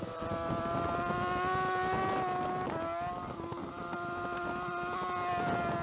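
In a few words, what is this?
motorcycle engine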